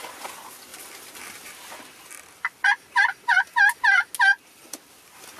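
Turkey yelping: a run of about seven loud, evenly spaced call notes lasting roughly two seconds, midway through, over a quiet field background.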